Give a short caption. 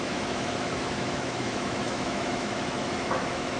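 VMC220L CNC vertical machining center face-milling a cast housing under flood coolant: a steady hiss of coolant and cutting over a steady spindle hum.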